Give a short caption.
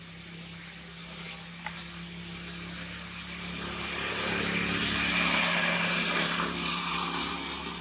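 A motor vehicle passing by.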